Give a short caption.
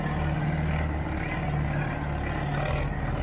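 Diesel tractor engines running steadily at high load with a low droning note, two tractors pulling against each other in a tug-of-war.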